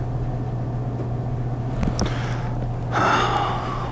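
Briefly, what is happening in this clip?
Steady low hum of a supermarket's refrigerated display cases and ventilation.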